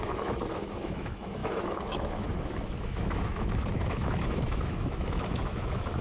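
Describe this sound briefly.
Wind buffeting the microphone and tyres rumbling over a rough trail while riding a mountain bike at speed, with frequent small clicks and rattles.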